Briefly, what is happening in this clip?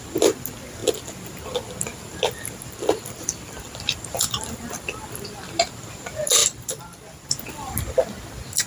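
Close-miked eating sounds of rice and fish curry eaten by hand: chewing and wet mouth smacks as scattered short clicks.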